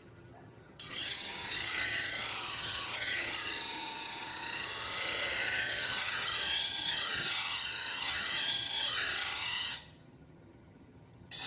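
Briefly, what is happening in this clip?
Carbon-steel cleaver blade, cut from a truck leaf spring, ground against a spinning grinding wheel: a steady, mostly high-pitched grinding hiss of steel on abrasive.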